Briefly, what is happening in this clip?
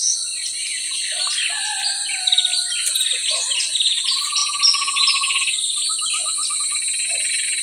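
Insects keep up a steady high-pitched drone while birds call with short repeated trills.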